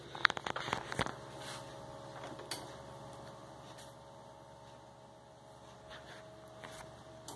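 A few quick clicks and knocks of fingers handling the plastic rear casing of a CRT computer monitor, about half a second to a second in, then a faint steady electrical hum.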